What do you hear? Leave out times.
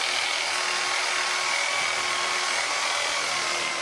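Corded reciprocating saw running as its fresh wood-cutting blade cuts through thick bush roots in the soil, its motor giving a steady whine.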